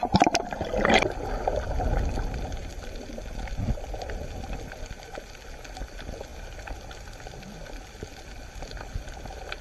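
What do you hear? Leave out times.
Muffled underwater sound picked up by an action camera held under the sea.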